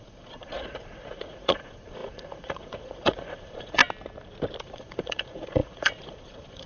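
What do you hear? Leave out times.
Ice axe picks and crampons striking and biting into hard snow and rime on a steep gully.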